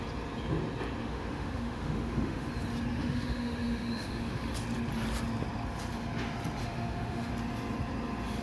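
Six-cylinder diesel engine of a MAN TGM 26.340 side-loader recycling truck running steadily at idle, with a steady hum and a few light knocks.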